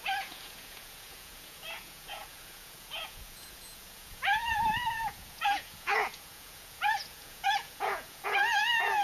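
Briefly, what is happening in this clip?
Beagles baying and yelping on a rabbit's trail.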